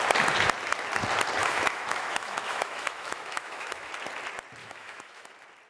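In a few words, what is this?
applause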